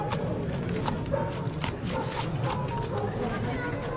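Crowd of people talking together, with scattered sharp clicks and clinks through the murmur.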